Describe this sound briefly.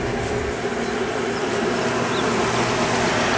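Zamyad 24 pickup truck driving slowly along a dirt track.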